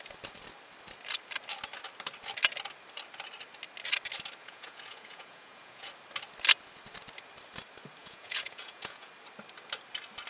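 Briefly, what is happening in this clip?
Irregular light metallic clicks and clinks of hand tools and small steel parts being handled on a vintage bandsaw's wheel cover and fittings.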